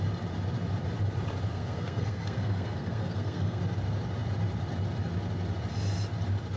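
Steady engine and road noise heard inside a moving car: a continuous low drone. A brief high hiss comes about five and a half seconds in.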